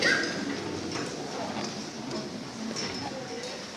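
A short laugh and quiet murmuring from an audience, with a few light scattered knocks and clicks.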